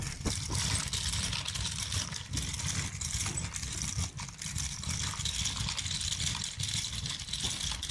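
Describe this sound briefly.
Plastic Lego Technic linkages and gears of a galloping-horse model clattering as its legs cycle: a steady stream of small clicks.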